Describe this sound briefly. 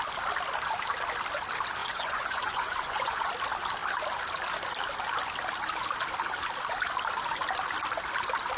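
Water flowing through reeds in a shallow stream: a faint, steady trickle with many small ticks.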